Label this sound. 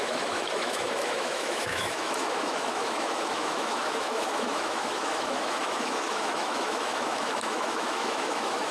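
running water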